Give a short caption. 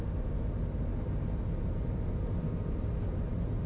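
The 2022 CUPRA Ateca's turbocharged 2.0-litre four-cylinder under full throttle, heard from inside the cabin, accelerating hard at high speed through third, fourth and fifth gear.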